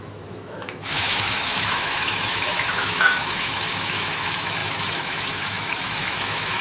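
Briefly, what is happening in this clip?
Chopped tomatoes dropped into a frying pan of hot oil and golden-fried onions, sizzling loudly.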